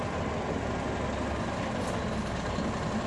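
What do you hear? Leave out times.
Caterpillar C13 ACERT diesel engine of a NABI 40-foot transit bus, heard from the rear seats.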